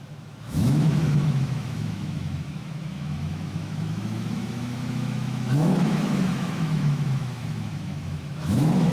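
LS1 V8 engine revved in a stationary car, heard from inside the cabin: three sharp throttle blips about a half, five and a half and eight and a half seconds in, each climbing quickly in pitch and falling back, with a steadier raised rev held between the first two.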